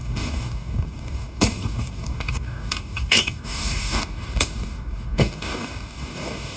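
Camping gear being handled while a tent is pitched: a handful of separate sharp knocks and clicks, with one louder snap a little before the middle.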